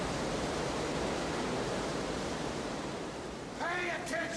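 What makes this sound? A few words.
film soundtrack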